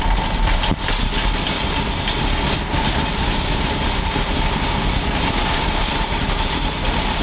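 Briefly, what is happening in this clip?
Metal shopping cart rolling over parking-lot asphalt: a steady clattering rattle from the small wheels and the shaking wire basket, heard from inside the basket.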